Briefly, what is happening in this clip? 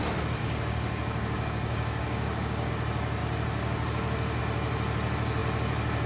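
Mobile car-shell baler's hydraulic power unit running steadily under load while it crushes a scrap car body.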